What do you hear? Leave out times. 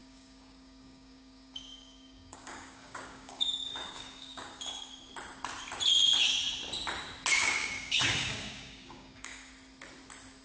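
Two table tennis rallies: the ball clicks sharply back and forth off the paddles and table in quick succession.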